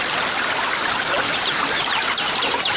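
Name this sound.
aquarium water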